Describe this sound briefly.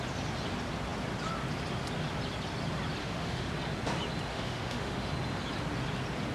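Steady outdoor background noise, an even hum and hiss, with faint, scattered short high chirps from small birds.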